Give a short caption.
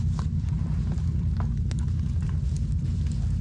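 Can-Am ATV engine running steadily under way, a dense low rumble with no revving, with scattered small clicks and crackles over it.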